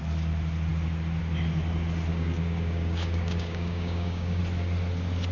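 Electric groundbait mixer, a twister paddle, running steadily with a low motor hum while it stirs groundbait, with a few light clicks on top.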